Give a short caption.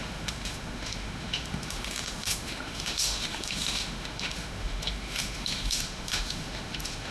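Cooked whole prawns peeled by hand, the shells crackling and snapping in many quick, irregular clicks, with biting and chewing on the prawn meat.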